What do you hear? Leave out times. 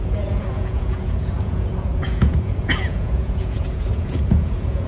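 Shoe-shine work on a leather shoe over a steady low hum.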